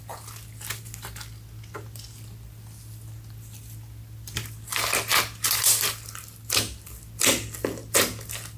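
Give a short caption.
Homemade slime packed with foam beads and glitter being squished, stretched and kneaded by hand: irregular sticky pops, clicks and crackles.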